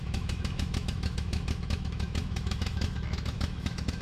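Cub Cadet riding mower engine running steadily with a rapid, even pulsing beat. The owner says it has water in the gas.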